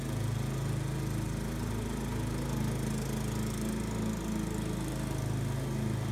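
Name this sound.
lawn mower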